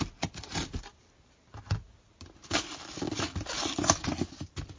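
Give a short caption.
A taped cardboard box being opened.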